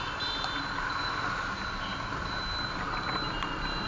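Yamaha MT-15 motorcycle under way: steady wind and road noise with a thin, steady high tone above it.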